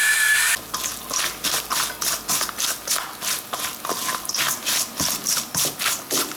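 An electric pepper mill grinds with a steady motor whine that cuts off about half a second in. After it, a silicone spatula stirs chopped vegetables in a stainless steel bowl, a run of short scraping strokes.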